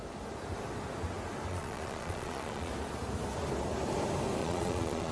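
Ocean surf: a steady rush of breaking waves that grows a little louder over the first few seconds.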